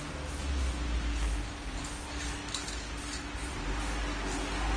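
Aerosol spray can hissing as a car taillight lens is sprayed black, with a steady low hum underneath.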